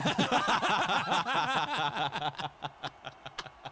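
Men laughing together, loud and overlapping for the first couple of seconds, then dying down into scattered chuckles.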